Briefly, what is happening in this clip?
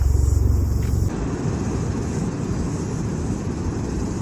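Wind buffeting the microphone in a low, uneven rumble.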